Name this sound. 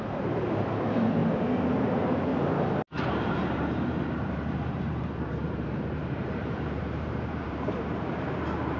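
background rumble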